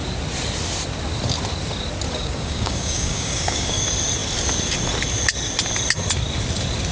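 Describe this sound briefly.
Steady insect hum over forest background noise.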